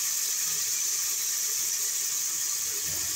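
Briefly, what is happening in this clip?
Onions, garlic and ginger sizzling steadily in hot oil in an aluminium pressure cooker, left to fry without stirring: an even, high hiss.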